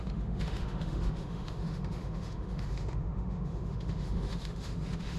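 Light scattered clicks and rustles of camping gear being handled and packed, over a steady low rumble.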